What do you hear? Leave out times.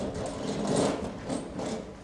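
Empty metal wheelbarrow rattling and clattering as it is pushed over bumpy ground.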